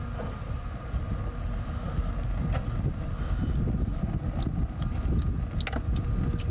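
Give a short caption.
Steady low rumble of outdoor background noise, with a faint hum above it and a few small clicks and taps scattered through.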